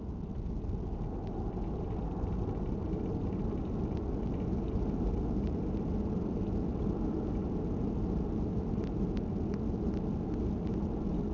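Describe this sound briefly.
Cabin noise of a Boeing 737-300 with its CFM56 engines, a steady low rumble on final approach.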